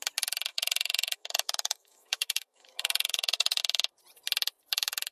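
Hand carving chisel cutting into wood in a series of short strokes, each a rapid scratchy chatter, with brief pauses between strokes.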